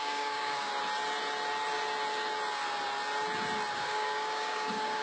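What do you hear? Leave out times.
A motor running steadily with a constant whine over a rushing noise.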